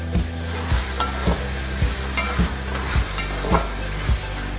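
Chopped vegetables sautéing in oil in a pan, stirred with a spatula that knocks and scrapes against the pan at a steady pace. A sizzling hiss comes up about half a second in.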